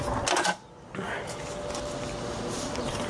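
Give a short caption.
A faint steady hum with a few light clicks.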